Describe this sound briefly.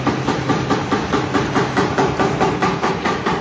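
Twin-screw food extruder and snack production line running with a steady machine hum.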